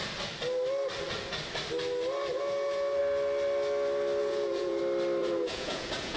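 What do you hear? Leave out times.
Steam locomotive working steadily with rapid, even exhaust chuffs while its chime whistle sounds long, long, short, long: the standard grade-crossing signal.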